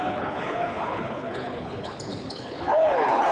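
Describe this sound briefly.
Basketball being dribbled on a hardwood gym floor amid crowd chatter in a large hall.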